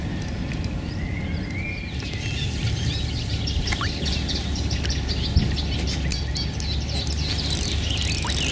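Birds chirping and singing, with scattered small clicks, over a low steady outdoor hiss.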